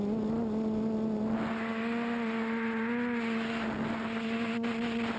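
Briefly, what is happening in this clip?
Brushless motors and propellers of a QAV500 quadcopter whining in flight, the pitch sliding down and up as the throttle changes. Gusts of wind noise come and go over the motor sound.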